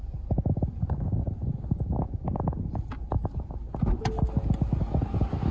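Clicks and knocks of things being handled inside a car cabin. From about four seconds in, the Ford Mondeo's dashboard warning chime sounds twice in short beeps, about a second and a half apart, while the general background noise grows louder.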